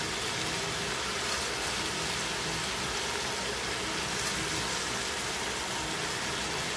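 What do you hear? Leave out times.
Chicken and cabbage sizzling steadily in a stainless steel frying pan, over a faint steady hum, with a few light clicks as metal tongs touch the pan.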